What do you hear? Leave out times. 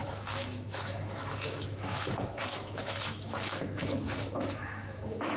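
A hand mixing a thick, coarse lentil batter with grated radish in a stainless steel bowl: faint, irregular squelching and scraping.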